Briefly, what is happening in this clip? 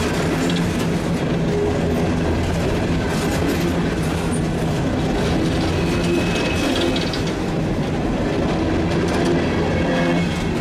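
Empty CSX steel coal hopper cars rolling past at close range.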